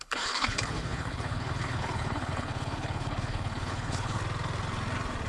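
Sport motorcycle engine starting about half a second in, then running steadily with an even low pulse.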